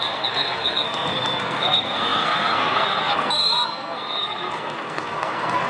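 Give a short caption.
Busy indoor volleyball tournament hall: many voices calling and chattering, with volleyballs being struck and bouncing on the courts and short high squeaks.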